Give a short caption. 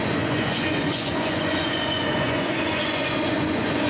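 Freight train cars rolling past close by: a steady, loud rumble and clatter of steel wheels on the rails, with a thin wheel squeal drifting in pitch above it.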